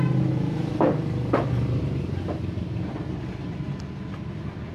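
An engine running steadily, with two sharp knocks about a second in, half a second apart.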